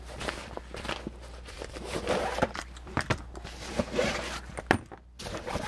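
Nylon zipper pouches being handled and laid down: fabric rustling, with small clicks and clinks of the metal zipper pulls and grommets. A sharper knock comes just before five seconds.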